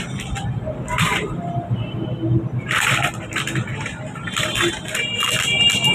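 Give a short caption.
Metallic foil paper crinkling and rustling in short, uneven bursts as a foil Christmas ball is handled and shaped.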